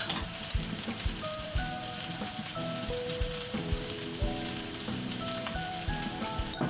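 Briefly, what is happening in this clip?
Sliced potatoes, bacon, sausage and onion sizzling hard in a frying pan over a high gas flame.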